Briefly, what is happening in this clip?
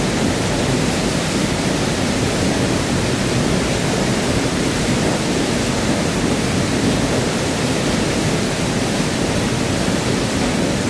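Waterfall plunging through a narrow rock gorge into a pool: a loud, steady rush of falling and churning water that never lets up.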